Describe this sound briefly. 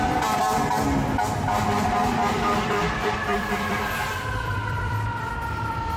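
Fire engine siren from the street: a steady high tone.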